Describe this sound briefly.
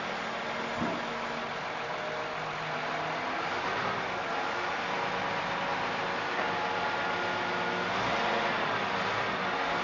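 A heavy vehicle's engine running steadily.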